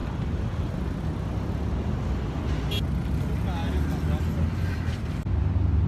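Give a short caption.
City road traffic: a steady wash of car and bus engines and tyres.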